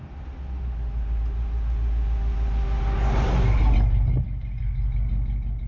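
A car or truck engine rumbling as the vehicle drives up and passes directly over the microphone on an asphalt road. The deep rumble grows louder, peaks with a rushing noise about three seconds in as the vehicle passes overhead, then drops a little a second later and carries on.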